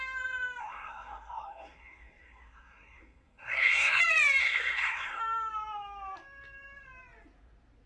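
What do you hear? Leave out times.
Domestic cat yowling in a series of long, drawn-out calls, each sliding slowly down in pitch.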